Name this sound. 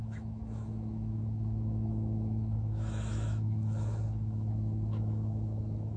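breathing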